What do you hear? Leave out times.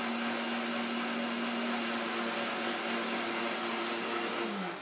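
Electric kitchen mixer-grinder blending a powdered shake with water: a steady motor hum with a high whine.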